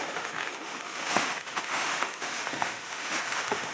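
Thick plastic bubble wrap crinkling and crackling as a wrapped bundle is lifted out of a cardboard box and handled.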